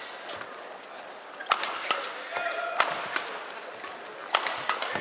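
Badminton rally: sharp cracks of rackets striking the shuttlecock, four hits about one and a half seconds apart, with short squeaks of shoes on the court and crowd murmur behind.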